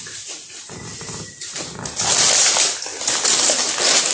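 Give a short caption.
The wrapping of a shawarma wrap crinkling and rustling in irregular patches as it is handled and the filling is picked at, with chewing.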